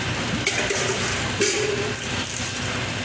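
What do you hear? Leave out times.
Water poured from a small steel pot over a brass statue, splashing, with a few short metal clinks as the pot is dipped into a steel bucket, over a steady machine hum.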